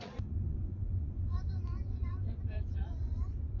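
Steady low rumble of a car driving, heard from inside the cabin. It starts abruptly about half a second in, with faint voices over it.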